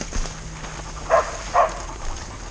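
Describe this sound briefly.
A dog barking.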